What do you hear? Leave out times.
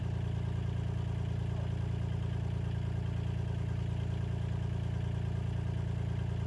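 Compact tractor's engine idling steadily with a low, even hum.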